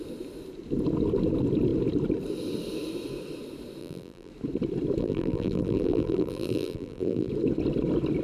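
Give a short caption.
Scuba diver breathing through a regulator underwater: a short hiss on each inhale.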